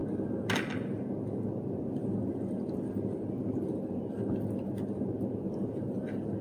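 Raw marinated chicken pieces being handled and set into a glass baking dish: a sharp click about a second in, then a few faint taps, over a steady low background hum.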